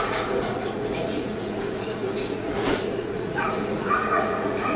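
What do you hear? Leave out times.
Dog barking at intervals as it runs an agility course, over steady arena background noise and voices, played back through a television's speaker.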